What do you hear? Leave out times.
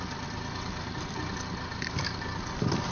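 A boat's motor running steadily, heard as a constant hum. A few sharp knocks sound in the boat.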